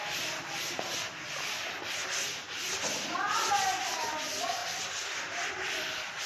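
Chalkboard being wiped clean with an eraser: rapid back-and-forth rubbing strokes, about three a second.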